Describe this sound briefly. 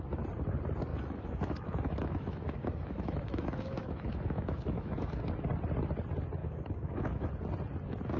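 Fireworks display: many shells bursting in quick succession, a steady mass of bangs and crackle, with wind buffeting the microphone.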